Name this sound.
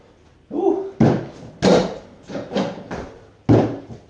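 footsteps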